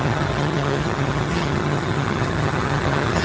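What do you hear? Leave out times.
Dense scooter and motorbike traffic heard from a moving motorbike: a steady mix of small engines and road noise.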